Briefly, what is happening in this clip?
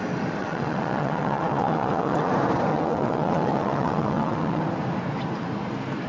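Background road traffic.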